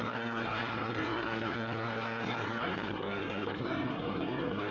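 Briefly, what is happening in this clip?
Propeller aircraft engine droning steadily.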